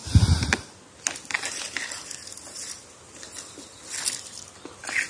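Rustling and light crackling of forest-floor litter and undergrowth, with a dull thump about half a second in, as a mushroom is picked.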